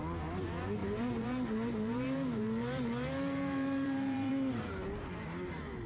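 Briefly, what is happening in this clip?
A 2023 Ski-Doo Gen 5 snowmobile's two-stroke engine is being ridden hard through deep powder, revving up and down over and over.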